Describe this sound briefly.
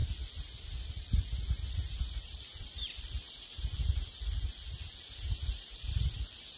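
A chorus of insects buzzing in a steady high pitch. It drops away and comes back a few times.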